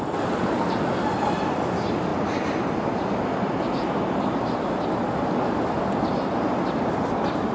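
Toden Arakawa Line tram approaching in the distance: a steady running rumble, with the level rising a little just after the start.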